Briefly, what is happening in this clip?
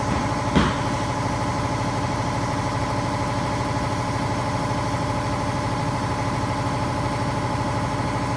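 Tire-shop work.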